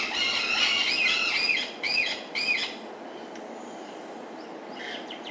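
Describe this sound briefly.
Runs of high, thin chirping calls: a short burst.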